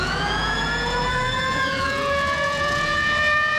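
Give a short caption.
Several sirens wailing together, each rising and falling slowly in pitch.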